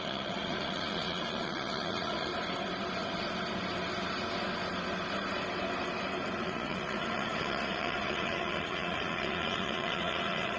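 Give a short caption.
Marine diesel engines of a harbour tug and a container ship running: a steady drone made of several held tones, with no break.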